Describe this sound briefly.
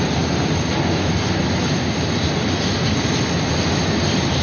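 Freight train of steel open-top gondola wagons rolling past at close range: a loud, steady rumble of wheels running on the rails.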